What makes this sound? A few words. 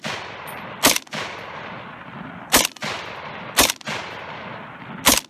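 rifle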